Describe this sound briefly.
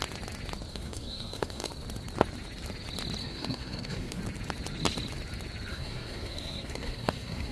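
Wood campfire burning with irregular sharp crackles and pops.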